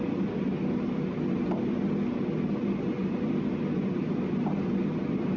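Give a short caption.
A hydraulic piling rig's engine running at a steady, unchanging drone, with a few faint light ticks over it.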